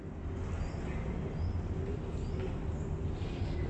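Background ambience: a steady low rumble with a faint hum, and a few short, high chirps scattered through it.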